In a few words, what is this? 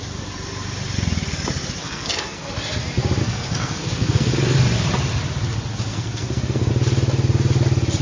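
motorcycle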